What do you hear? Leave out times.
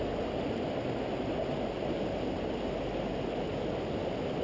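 Steady rush of a shallow mountain stream running over rocks and riffles.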